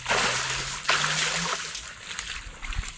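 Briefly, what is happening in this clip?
Splashing and rustling of movement through wet, harvested rice-field stubble, with many small crackles throughout.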